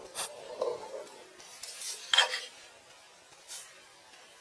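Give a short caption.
Intermittent scraping and rasping of hand work, with scattered sharp clicks.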